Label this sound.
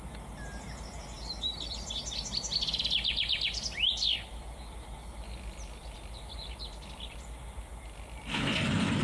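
diesel machinery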